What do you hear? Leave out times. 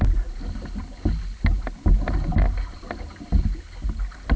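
Water splashing and rushing along the wooden hull of a wa'apa outrigger sailing canoe under way, coming in irregular surges and slaps, with low rumbling wind on the microphone.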